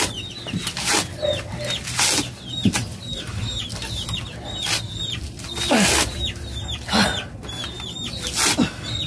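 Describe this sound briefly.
Coconut husk being torn off by bare hands: irregular sharp rips and cracks as tough fibrous strips are pried and pulled from the nut, the husk clinging hard where its fibres hold.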